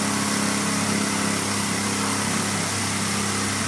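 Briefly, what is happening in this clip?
Model Hero's steam engine (aeolipile) running under load: the brass sphere spins at about 660 rpm on steam from its 1.45 mm jets while winding up a string that lifts a 300 g water bottle. A steady hiss of steam jets over the gas burner, with a low steady hum beneath, unchanging throughout.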